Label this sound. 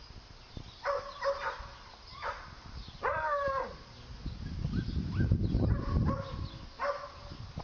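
dog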